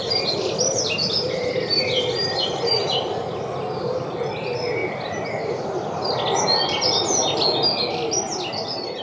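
Small songbirds chirping and singing, many short high calls overlapping, over a steady faint background hum. The chirping thins out in the middle, grows busier again toward the end, then fades out.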